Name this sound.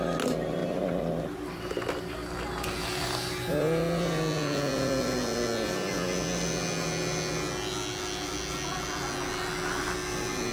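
pet clipper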